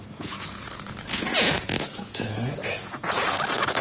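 Rough swishing and rustling of cloth being handled close to the microphone, likely a terry towel dragged over the jars. There are two bursts: a loud one about one and a half seconds in and another near the end.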